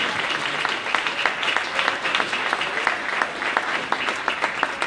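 Audience applauding, a dense patter of hand claps with a few sharper single claps standing out.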